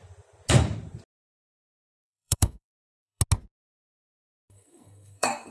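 A clunk of a microwave door, then two pairs of short sharp clicks in silence, and near the end a glass bowl knocking and clinking down on a stone countertop.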